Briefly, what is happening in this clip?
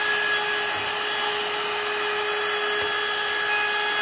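Cordless Milwaukee plunge router running steadily at speed, its cutter routing out a hinge recess in the edge of a wooden door through a hinge jig template, with a steady motor whine over the hiss of the cut.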